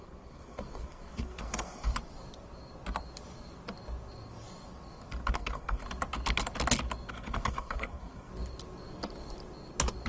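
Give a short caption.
Typing on a computer keyboard.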